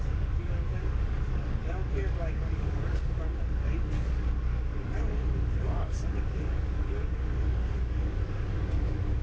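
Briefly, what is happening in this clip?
Inside a moving passenger train: the steady low rumble of the car rolling on the rails, with a constant hum and scattered light clicks and rattles.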